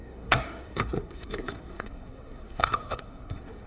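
A string of light clicks and knocks as a ceramic canister lid is lifted and a single-serve pod coffee maker's handle is raised over a loaded coffee pod. The sharpest knock comes about half a second in, with a cluster of smaller clicks near three seconds.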